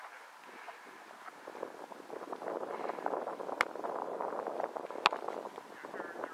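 A football being punted: a sharp smack about four seconds in, then the louder smack of the punter's foot striking the ball about a second and a half later, with faint voices in the background.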